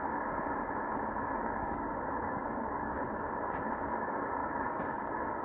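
Accucraft Decauville 0-4-0T live-steam locomotive standing while raising steam: a steady rushing hiss from its gas-fired boiler, with a faint high steady tone above it.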